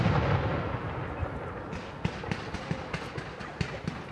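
Fireworks display: a shell burst's boom rumbles and fades over the first second or so. From about two seconds in comes a string of sharp crackling pops, several a second.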